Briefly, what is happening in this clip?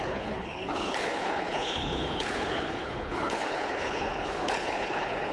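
Squash rally.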